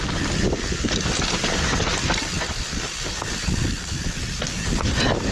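Mountain bike descending a dirt downhill trail: wind buffeting the microphone over tyre and trail rumble, with scattered sharp clicks and knocks from the bike.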